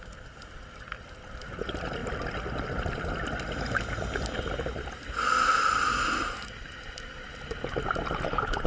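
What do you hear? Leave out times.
Scuba diver breathing through a regulator underwater.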